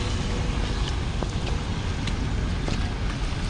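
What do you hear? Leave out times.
Low, steady rumble of a vehicle running, with the hiss of heavy rain and water on a waterlogged road.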